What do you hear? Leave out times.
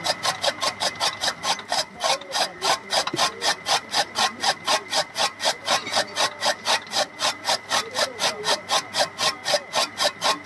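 Motor-driven toka chaff cutter chopping green fodder.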